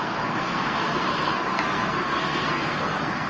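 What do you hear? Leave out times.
Steady outdoor background noise: an even hiss and rumble with no distinct events, of the kind distant road traffic makes.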